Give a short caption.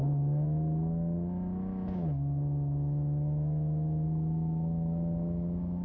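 Chevrolet Camaro's engine heard from inside the cabin, pulling through a gear with a rising pitch.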